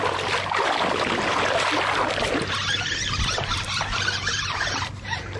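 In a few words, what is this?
wading water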